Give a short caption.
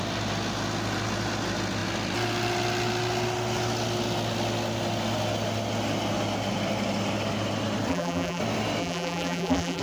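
Sonalika 750 tractor's diesel engine running steadily under load while powering a North Agro straw reaper through wheat stubble.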